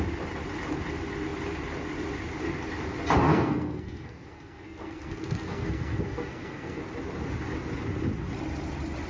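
Heavy truck diesel engine running steadily, with a loud burst of noise about three seconds in.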